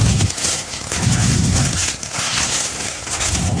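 Empty foil Panini Optic card pack wrappers gathered up and crumpled in a hand: a faint, uneven crinkling and rustling.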